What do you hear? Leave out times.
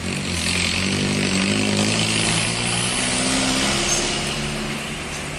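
Diesel coach buses driving slowly past close by, engines running at low revs as a bus rolls off a ferry's bow ramp.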